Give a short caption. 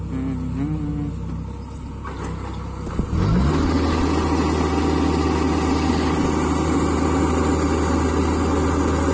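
Kubota DC-68G combine harvester's diesel engine running at high speed.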